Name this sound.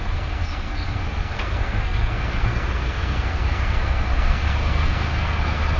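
diesel engine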